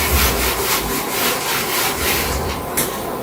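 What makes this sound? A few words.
board eraser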